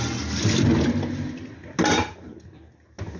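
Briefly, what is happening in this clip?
Kitchen tap running into a sink during dishwashing, with dishes knocking.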